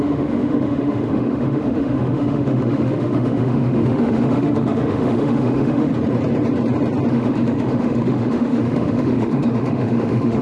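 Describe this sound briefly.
A troupe of large metal-shelled dhol drums beaten together in a loud, dense, continuous pounding with no let-up.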